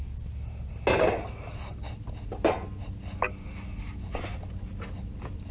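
Heavy round metal plate set down onto a wood-fired clay-pot stove: three metal clanks, the first the loudest, the last ringing briefly.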